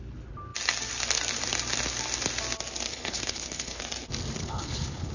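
Fried rice with egg and onion sizzling in a frying pan, a dense crackling hiss that starts suddenly under a second in.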